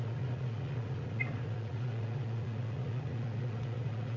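A steady low hum with room noise, unchanging throughout, and a faint short chirp about one and a half seconds in.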